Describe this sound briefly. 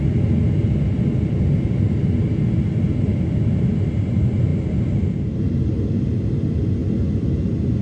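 Cabin noise of a Boeing 777-300ER on approach, heard from a window seat over the wing: a steady, dense rumble of airflow and the GE90 turbofan engines. The tone shifts slightly a few times.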